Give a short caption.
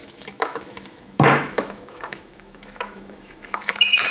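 Painter's tape being pulled off the roll and pressed around an electric unicycle's handle: scattered crackles and tearing sounds with handling clicks.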